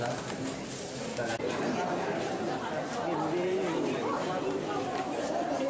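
Background chatter: several people talking indistinctly in a crowd, with a few light clicks and knocks.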